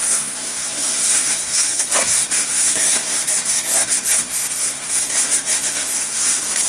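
Fine carp groundbait trickling into a PVA bag, and the thin bag rustling and crinkling as it is handled, in many small soft ticks over a hiss. A low steady hum runs underneath.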